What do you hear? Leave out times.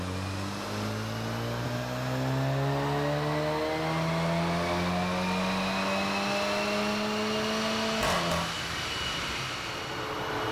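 Stock VW MK7 Golf R's turbocharged 2.0-litre four-cylinder making a full-throttle pull on a chassis dyno.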